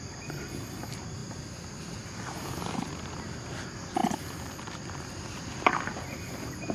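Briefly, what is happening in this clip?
Steady high-pitched insect chorus, with a few sharp clicks.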